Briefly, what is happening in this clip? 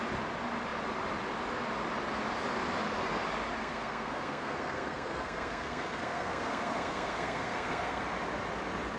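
Road traffic noise.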